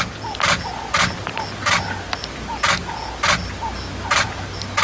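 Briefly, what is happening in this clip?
Camera shutter clicking.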